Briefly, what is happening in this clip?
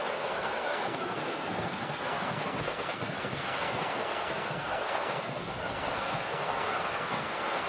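Freight train of tank and flat wagons passing at speed close by: continuous rolling noise of steel wheels on rail with repeated clickety-clack over the rail joints and a steady high tone running through it.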